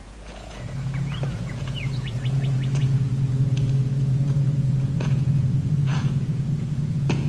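Film score: a low sustained brass-like note swells in about half a second in and holds steady. Faint short bird chirps come early, and a few soft clicks follow.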